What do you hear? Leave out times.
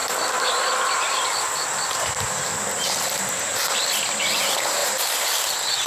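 Insects calling: a steady high-pitched buzz throughout, with runs of fast chirps that start and stop again and again.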